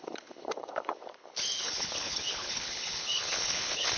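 A few light knocks and clicks of the board and saw being handled, then, under one and a half seconds in, a DeWalt circular saw runs loudly, cutting lengthwise into a spruce board held in a kerfing jig for resawing. The saw noise cuts off suddenly at the end.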